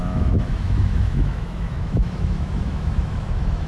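Low, steady outdoor rumble on a phone microphone with a few soft knocks, after a woman's drawn-out vowel trails off at the very start.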